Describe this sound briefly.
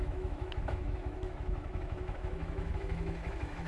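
Motorcycle engine running at low speed with a steady hum and a low rumble.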